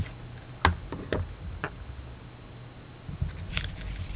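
Fingers handling a BlackBerry Curve with its trackball out, picking tape from the trackball opening: three light clicks about half a second apart, then a short patch of scratching near the end.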